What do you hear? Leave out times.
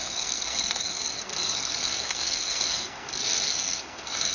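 Hand chain hoist hanging from a steel tripod being hauled to lift a heavy iron berdan bowl, its ratchet clattering.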